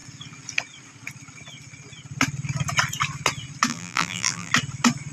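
Sharp, evenly spaced taps, about three a second, starting about two seconds in, over a steady low hum.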